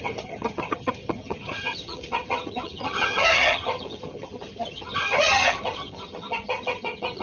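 Native chickens clucking while feeding on scattered grain, with two louder calls about three and a half and five and a half seconds in, amid many short clicks.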